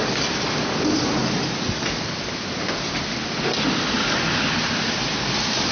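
Heavy monsoon-style downpour driven by strong storm winds: a loud, steady rush of rain pelting the ground and buildings, with scattered sharp ticks of drops striking.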